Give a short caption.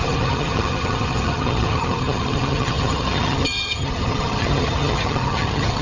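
Diesel engines of a JCB backhoe loader and a Mahindra Arjun tractor running steadily while the backhoe loads soil into the tractor's trolley.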